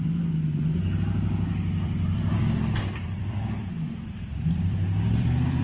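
Off-road 4x4 engine running under changing throttle, its pitch stepping up and down, with a dip about four seconds in before it picks up again. A single sharp click sounds about three seconds in.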